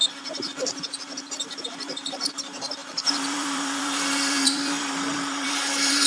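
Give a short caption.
Onefinity CNC router's spindle humming steadily while a 1/8-inch end mill drills holes through a cedar board.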